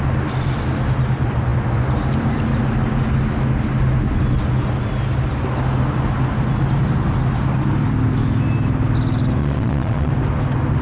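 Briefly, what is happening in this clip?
Bass boat's electric trolling motor humming steadily.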